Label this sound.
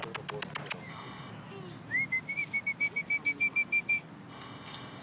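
bird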